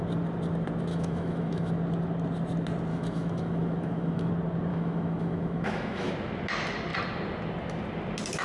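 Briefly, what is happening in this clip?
Ratcheting wrench clicking in short runs while a plug is worked in a manual transmission case.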